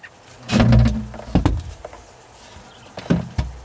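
A wooden access panel being handled and pulled loose by hand: a low scraping rumble about a second in, then several sharp knocks and clicks.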